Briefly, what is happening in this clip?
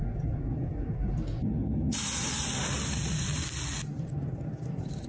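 Water hitting a freshly poured hot metal casting in a sand mould.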